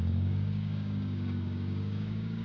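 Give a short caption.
BMW 318i (E36) four-cylinder engine idling.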